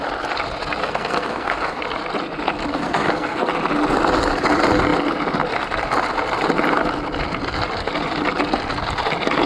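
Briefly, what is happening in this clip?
Bicycle tyres rolling steadily over a loose gravel trail: continuous crunching and crackling of gravel under the wheels, with a few low bumps.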